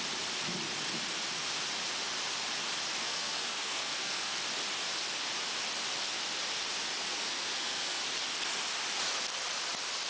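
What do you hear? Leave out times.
Heavy thunderstorm downpour hissing steadily.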